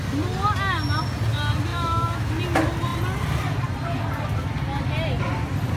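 Street ambience: voices talking over a steady low rumble of traffic, with one sharp click about halfway through.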